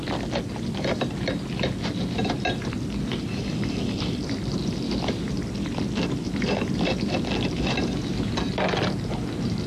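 Bread knife sawing through a toasted BLT sandwich: irregular crunching and crackling of the toast and lettuce over a steady low hum.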